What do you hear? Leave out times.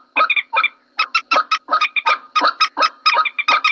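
Moorhen calls played as a lure recording: rapid runs of short, sharp repeated notes, broken by brief pauses.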